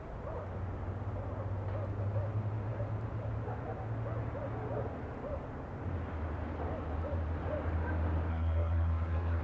Niebla, Valdivia, Los Ríos, Chili - LCQA AMB NIEBLA FROM TOP EVENING LARGE DOGS REVERB CAR PASSING AIRY MS MKH MATRICED
This is a recording of Niebla from a top hill during evening. I used Sennheiser MS microphones (MKH8050 MKH30) and a Sound Devices 633.
Provincia de Valdivia, Región de Los Ríos, Chile, 24 August 2022, 20:00